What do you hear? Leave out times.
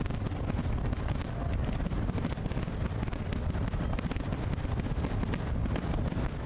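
Fireworks display: a continuous barrage of aerial shells bursting in dense, overlapping bangs over a constant low rumble.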